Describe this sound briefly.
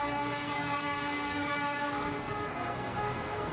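Truck air horns sounding in long, held blasts, several tones together like a chord.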